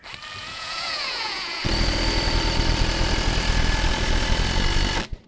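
Cordless impact driver with a brushed motor, the Parkside PDSSA 20-Li A1, driving a 3.9 × 80 mm screw into softwood. The motor spins up with a rising whine about half a second in. A couple of seconds later the impact mechanism starts hammering as the screw meets resistance, and it stops shortly before the end after a brief final burst.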